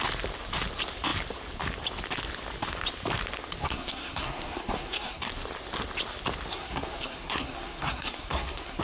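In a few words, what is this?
footsteps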